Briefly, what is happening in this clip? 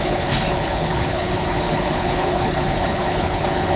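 Bakery dough-sheeting machine running steadily: its motor, belts and rollers give a continuous mechanical drone with a steady hum, and a few faint clicks now and then.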